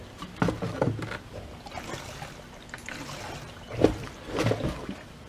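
Gasoline sloshing and gurgling as it is poured from a plastic gas can into a small plastic snowblower gas tank. Hollow plastic knocks come as the can's spout and the tank are handled, loudest about half a second in and again about four seconds in.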